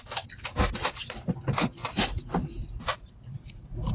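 Close wet chewing and lip-smacking of a person eating ripe mango, a rapid run of sharp mouth clicks that thins out near the end.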